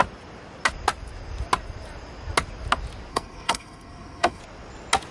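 A blade chopping dry wooden sticks: about ten sharp, irregular chops that stop about four and a half seconds in.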